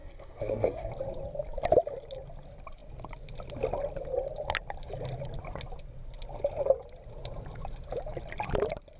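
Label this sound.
water splashing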